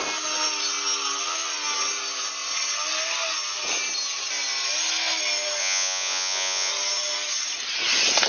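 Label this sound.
circular saw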